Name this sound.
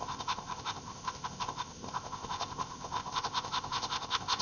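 scratch-off ticket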